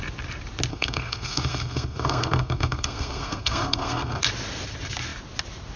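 Origami paper being folded and creased by hand on a tabletop: quiet paper rustles and scrapes with a few sharp ticks, the loudest about four and a half seconds in.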